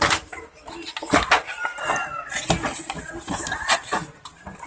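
Clicks, knocks and light clatter from handling a TV's circuit board and its parts during a repair, with a faint drawn-out call in the background a little past the middle.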